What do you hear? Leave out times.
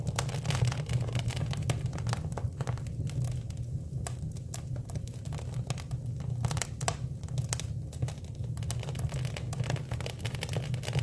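Hinoki cypress wood burning, crackling with frequent irregular sharp pops and snaps over a steady low rumble.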